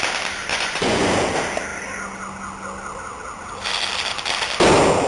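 Fireworks exploding: two loud bangs, about a second in and near the end, each trailing off in an echo, with rapid crackling just before each.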